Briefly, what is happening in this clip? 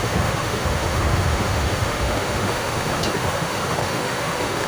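Water flowing along a ditch, a steady rushing.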